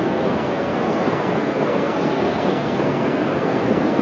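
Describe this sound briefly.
Steady rushing of a fast-flowing river, an even, unbroken noise.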